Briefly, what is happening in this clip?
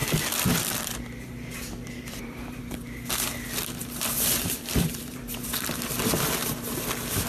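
Plastic packaging bags crinkling and rustling as hands open them and lift them out of a cardboard box.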